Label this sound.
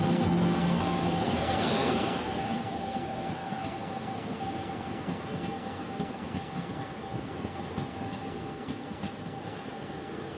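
train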